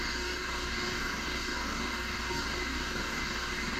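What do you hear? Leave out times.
Miniscribe 3425 MFM hard drive running: its spindle motor gives a loud, steady whine of several tones while the stepper motor moves the heads across the tracks during a bad-sector scan.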